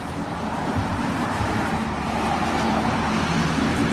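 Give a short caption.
A motor engine running and growing steadily louder.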